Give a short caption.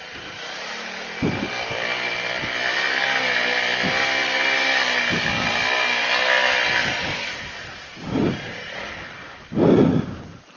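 Honda CRF300L's single-cylinder four-stroke engine running under load with wavering revs as the bike wades through a deep water crossing.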